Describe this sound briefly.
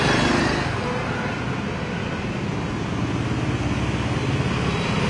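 City road traffic: motorcycles and auto-rickshaws passing with a steady engine hum.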